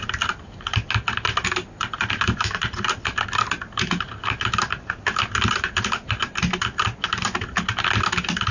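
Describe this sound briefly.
HyperX Alloy Origins 65 mechanical keyboard being typed on fast: a dense, steady clatter of key clicks.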